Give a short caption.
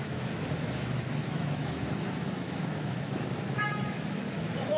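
Steady traffic noise from a busy road running alongside.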